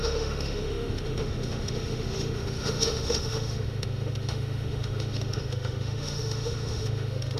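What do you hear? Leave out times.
Polaris RZR RS1 side-by-side's engine running steadily under way on a rough trail, with constant rattling and clatter from the machine and the trail surface.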